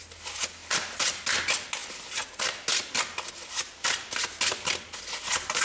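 A deck of tarot cards being shuffled by hand: irregular crisp card snaps and slaps, roughly two a second.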